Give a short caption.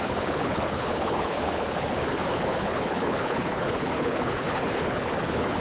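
MH-60 Seahawk helicopter running close by, a steady dense rotor and engine noise.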